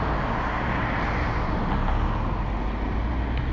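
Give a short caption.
Road traffic noise.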